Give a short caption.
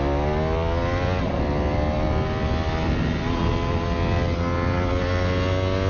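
Ducati Panigale V4's V4 engine heard onboard. It runs steadily at low speed.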